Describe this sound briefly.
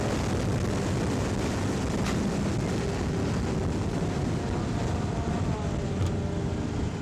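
Race car's GM LS 5.3-litre V8 (LM7) at full race pace, its pitch climbing under acceleration, dropping and climbing again, heard under heavy wind rushing over a roof-mounted microphone.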